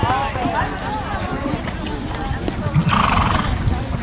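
Horse cantering on arena dirt, its hoofbeats heard under spectators' voices. About three seconds in comes a short, loud whinny.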